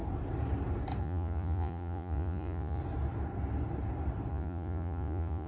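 Low, steady rumble of a car heard from inside the cabin, with a couple of faint clicks about a second and a half and one and a half seconds in.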